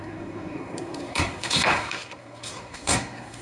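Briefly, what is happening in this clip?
A crinkle-cut slicer is pushed through a peeled onion onto a wooden cutting board.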